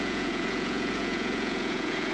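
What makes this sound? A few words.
jet ski engine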